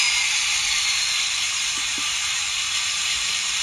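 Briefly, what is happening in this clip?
Diesel engine sound from the sound decoder of a Minitrix N-scale ČD class 750 locomotive model, played through its tiny speaker so it sounds thin and hissy.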